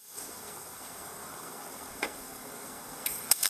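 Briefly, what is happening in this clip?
Millermatic 141 MIG welder's arc laying short tack welds on thin sheet steel.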